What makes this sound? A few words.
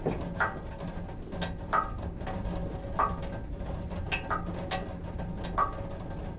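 water drip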